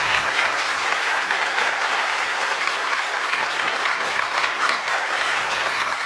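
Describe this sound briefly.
Audience applauding.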